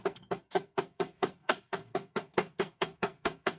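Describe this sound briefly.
Wooden pestle pounding in a large mortar.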